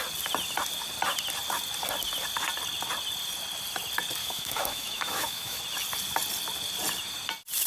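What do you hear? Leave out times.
A wooden spoon scrapes and taps in a skillet as egg is stirred and fried over a campfire, giving irregular short clicks, with a steady high insect trill behind.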